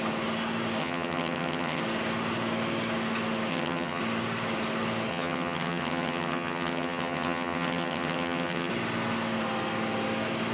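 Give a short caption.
John Deere 8100 tractor's six-cylinder diesel engine running steadily under load while pulling a disk ripper through the field, heard from inside the cab as an even drone with a strong steady hum.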